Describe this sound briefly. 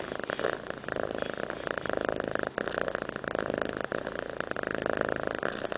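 A domestic cat purring steadily close to the microphone: a fast, continuous rumble that swells and eases in slow cycles with its breathing, with a few faint clicks.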